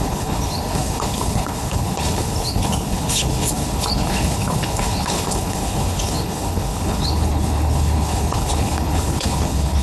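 Tennis ball struck by rackets in a rally: sharp hits, the loudest about four and a half seconds in and another near the end, with fainter hits and bounces between. A bird chirps short rising notes about once a second over a low steady outdoor rumble.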